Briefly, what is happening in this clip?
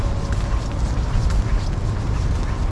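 Footsteps on paving while walking, with many short clicks throughout, over a steady low rumble of city traffic.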